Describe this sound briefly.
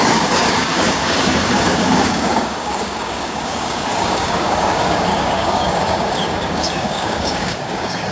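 Electric-hauled Rajdhani express passenger train passing close at high speed.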